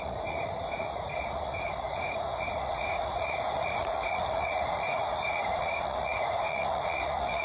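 Crickets chirping steadily, about two and a half chirps a second, over a low hiss.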